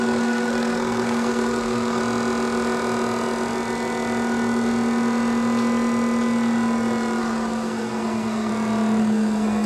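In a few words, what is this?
grinder motor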